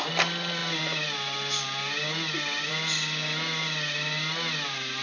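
Small electric motor of a battery-powered toy pottery wheel starting with a couple of clicks and then humming steadily as it spins the wet clay, its pitch dipping slightly now and then as the hands press on the clay.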